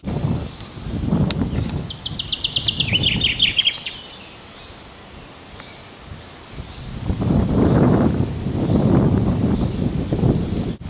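Wind buffeting the microphone in irregular gusts. A songbird gives a rapid trill of repeated high notes, stepping down in pitch, about one and a half to three and a half seconds in.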